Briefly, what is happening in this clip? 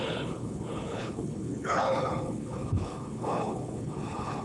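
A man breathing hard after a long set of push-ups.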